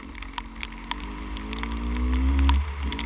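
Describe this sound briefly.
300cc two-stroke dirt bike engine running under load, its pitch rising and falling again and again as the throttle opens and closes, under heavy wind rumble on the microphone.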